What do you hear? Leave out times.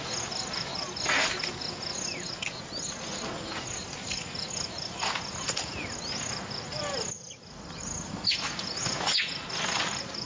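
Insects chirping in a steady, evenly repeated high-pitched pattern over faint outdoor ambience.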